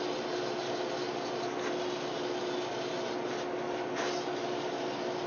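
Aerosol spray-paint can hissing as paint is sprayed onto wooden casting patterns, in long bursts with short breaks in between, over the steady hum of a fan.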